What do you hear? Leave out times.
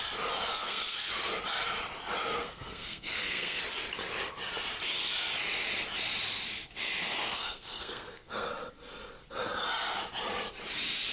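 Uneven human breathing.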